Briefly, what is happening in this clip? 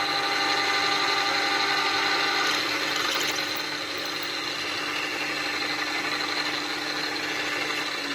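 Milling machine spindle running a twist drill through a small metal block, drilling a tapping-size hole for a grub screw: a steady motor whine with several tones.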